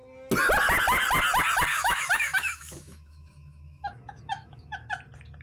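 A man bursting into loud laughter, a rapid run of ha-ha pulses lasting about two seconds. After a short pause, quieter, higher-pitched giggling follows in short repeated bursts.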